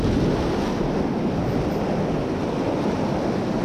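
Sea surf breaking and washing over shoreline rocks, a steady loud rush of water, with wind buffeting the microphone.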